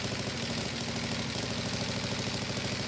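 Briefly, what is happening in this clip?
The newly restored 1903 Clement V-twin's clip-on engine running steadily with rapid, even firing.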